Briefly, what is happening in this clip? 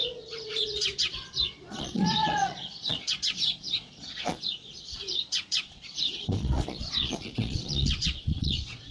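Small birds chirping over and over.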